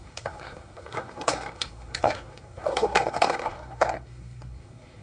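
Plastic parts and wiring of an RC tank being handled: the turret ring and cables rattling, clicking and rustling as the wires are worked free. Scattered short clicks, with a busier stretch a little past the middle.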